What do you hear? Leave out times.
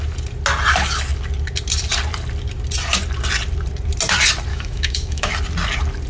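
Metal tongs clinking and scraping against a stainless-steel skillet as they toss bucatini in carbonara sauce.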